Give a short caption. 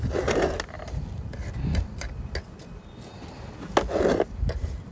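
Metal tweezers scraping and clicking in gritty potting mix and against a ceramic pot's rim, with rubber-gloved hands rubbing against the succulent leaves; three louder rubbing swells stand out.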